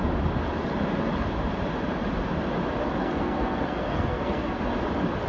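Freight cars of a manifest train rolling past: a steady rumble of steel wheels on the rails, with faint held tones for a moment about halfway through.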